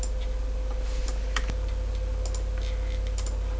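A handful of light, scattered clicks from working a computer's mouse and keys, over a steady low electrical hum.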